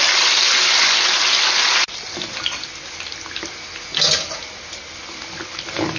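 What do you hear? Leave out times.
Small fish deep-frying in a wok of hot oil.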